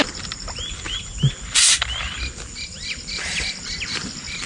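Repeated short bird chirps with a faint steady insect drone, and one brief loud hiss-like rush about two seconds in.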